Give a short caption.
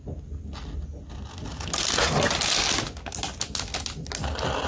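Cellophane and plastic bag packaging crinkling and rustling in irregular bursts as it is handled.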